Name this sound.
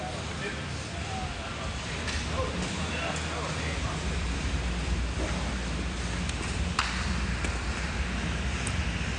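room noise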